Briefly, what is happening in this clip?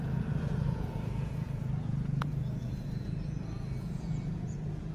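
Road traffic: a steady low engine rumble from vehicles on the street.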